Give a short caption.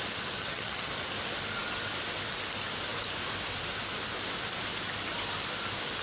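Steady rain falling on leaves and wet stone steps, a constant hiss with scattered sharper drop ticks.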